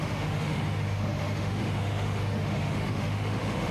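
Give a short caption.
Piper Warrior's four-cylinder Lycoming engine and propeller droning loudly inside the cabin, with airflow noise, on approach to land. The engine note shifts in steps a few times as power is adjusted.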